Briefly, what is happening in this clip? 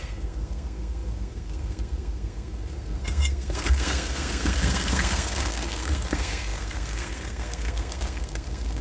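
Close-miked sulcata tortoise eating papaya.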